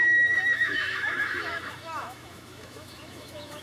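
A horse whinnies: one long, high, wavering call held for nearly two seconds, ending in a falling sweep.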